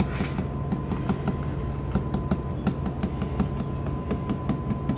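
Small irregular clicks and scrapes, a few each second, as a knife trims pie crust around the rim of a pie pan, the blade tapping the pan's edge. A faint steady hum runs underneath.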